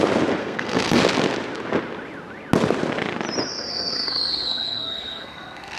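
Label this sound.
fireworks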